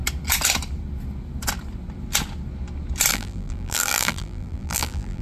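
Small air-powered toy car's piston engine, fed from a pressurized plastic bottle, clicking and giving short puffs of air at irregular intervals as its wheels are turned by hand, with one longer hiss of air about four seconds in. It does not run on its own, which is put down to too little pressure.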